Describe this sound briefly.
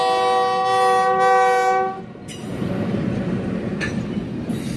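Passenger railcars of a Canadian Pacific train rumbling and clattering past on the track, with two long blasts of the lead FP9 diesel locomotive's multi-tone horn.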